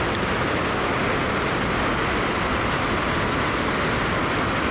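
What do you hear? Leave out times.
Steady, loud rush of water pouring through the river lock and dam, an unbroken roar with no rise or fall.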